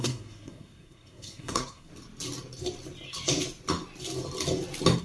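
Crisp fried semolina balls rolling and scraping on a plate as a hand tosses them in spice powder: light, irregular scratches and small taps.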